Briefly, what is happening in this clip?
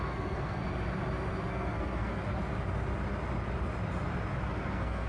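Interior running noise of an MTR M-Train electric metro car in a tunnel: a steady rumble of wheels on rail. A faint motor whine over it slowly dips in pitch and rises again.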